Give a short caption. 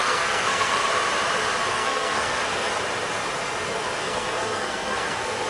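Handheld gas torch flame hissing steadily as it heats a copper fitting for soldering.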